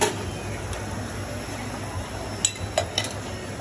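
Metal spades clinking and scraping on a frozen stone slab as ice cream is mixed with toppings. There are a few sharp clinks, one about a quarter second in and a cluster near the end, over a steady low hum of shop noise.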